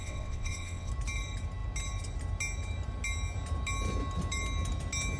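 Diesel freight locomotives running with a low engine rumble while a bell rings in a steady repeating rhythm. The sound drops away suddenly near the end.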